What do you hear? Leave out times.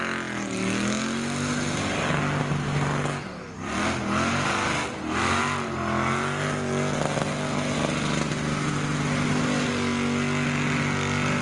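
Mazda burnout truck's big-block engine held high in the revs through a long burnout, its pitch wavering up and down over the noise of spinning tyres.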